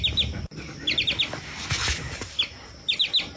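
A baby chick peeping: short, high peeps that each drop in pitch, coming in quick runs of two to four and repeating about once a second.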